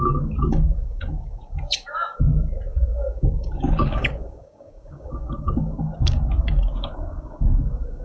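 Small birds at a feeder giving short high chirps now and then, with clicks and taps, over a low rumble that swells and fades every second or two.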